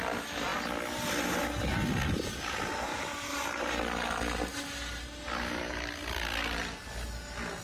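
Radio-controlled helicopter in flight: the whine of its motor and rotor rises and falls in pitch as it manoeuvres, with louder rotor-blade whooshes about two seconds in and again near six and a half seconds.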